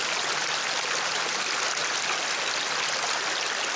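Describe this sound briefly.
Shallow creek running over rocks: a steady rushing of water.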